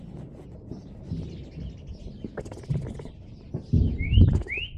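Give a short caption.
Young Caucasian Shepherd Dog puppies squeaking.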